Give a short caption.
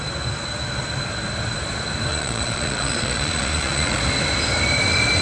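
Passenger train pulling out and gathering speed past the platform, its wheels rumbling on the rails louder and louder.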